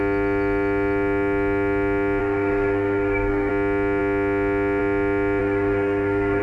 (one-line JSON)
{"title": "Maintenon, France - Power station", "date": "2016-12-29 16:15:00", "description": "A power station makes an horrible noise. Microphones are put inside the holes of the door.", "latitude": "48.59", "longitude": "1.57", "altitude": "112", "timezone": "GMT+1"}